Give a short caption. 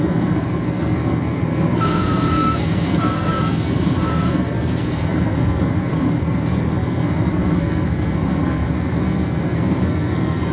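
A 1999 NovaBus RTS bus's Cummins ISC inline-six diesel idling steadily, heard from on board.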